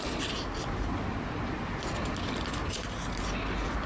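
Scrap paper being handled, rustling faintly, with a few light clicks and one sharper click about three seconds in.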